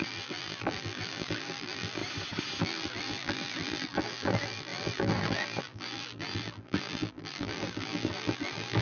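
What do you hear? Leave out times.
Small electric screwdriver backing out a long run of small screws from a machined aluminium block.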